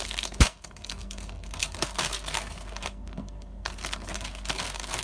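Clear plastic wrapping film crinkling as it is pulled and torn off a pack of sauce bottles, with a sharp click about half a second in and a short lull around three seconds in.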